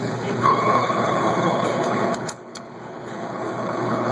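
Jones & Lamson turret lathe running with a steady mechanical hum and a whine. About two and a half seconds in come a few sharp clicks and the running noise briefly drops, then builds back up gradually.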